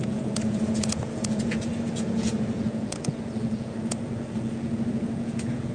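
A steady low hum with scattered light clicks and taps over it.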